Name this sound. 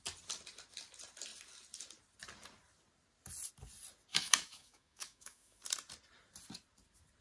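card pack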